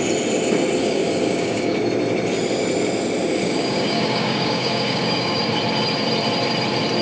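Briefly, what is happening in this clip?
Workshop machining noise as steel engine sleeves are worked: a steady scraping with high whines that rise in pitch again and again.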